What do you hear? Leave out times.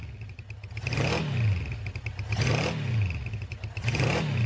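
Honda CB750 Four's air-cooled inline-four, on CR carburettors and its stock four-pipe mufflers, being blipped.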